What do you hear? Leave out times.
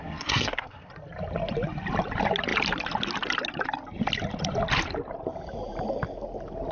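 Water sloshing and gurgling close against the microphone, with bubbling and scattered sharp clicks.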